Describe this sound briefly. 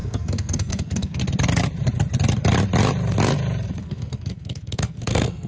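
Engine of an old Lada sedan built onto a multi-wheeled chassis, running and revving with clattering knocks.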